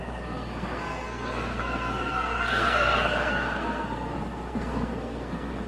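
A siren, its wail swelling to its loudest about two and a half seconds in and then fading away.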